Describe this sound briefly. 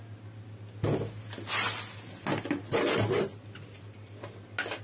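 Tomatoes being handled at a kitchen sink: scattered light knocks and clicks as they are picked from a metal bowl and set into a pot.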